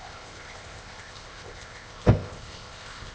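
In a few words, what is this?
frying pan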